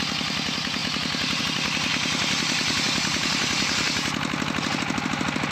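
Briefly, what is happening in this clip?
Engine-driven circular sawmill running steadily with a fast knocking beat, its large blade ripping lengthwise through a log.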